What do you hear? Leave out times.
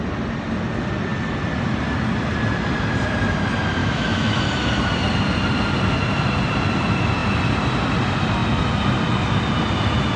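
CRH high-speed electric train running alongside a station platform: a steady rumble of wheels on rail that grows louder, with the motors' high whine gliding slowly down in pitch as the train slows.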